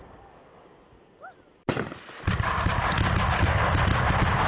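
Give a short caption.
Aerial fireworks shells bursting.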